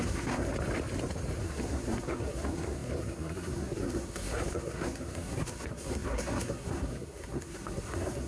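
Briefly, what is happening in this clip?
Storm-force wind, about 30 m/s, battering a tent from inside: the nylon tent walls flap and snap again and again over a loud, steady rush of wind.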